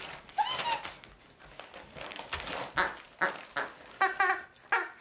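Siberian husky whining, with one rising-and-falling call about half a second in and several short calls in the second half, over the crinkle and rip of wrapping paper being torn off a present.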